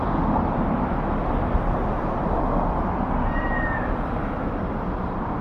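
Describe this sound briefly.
Steady road traffic noise from cars passing on the road below.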